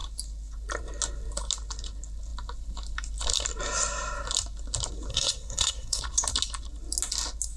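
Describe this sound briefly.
Plastic Bluetooth headphones being handled and unscrewed with a small precision screwdriver: irregular clicks, ticks and scrapes of the metal tip and the plastic housing, with a few busier rustling stretches.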